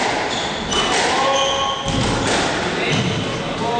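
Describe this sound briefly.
Squash rally: the ball struck by rackets and hitting the court walls in quick, irregular succession, with shoes squeaking on the hardwood court floor.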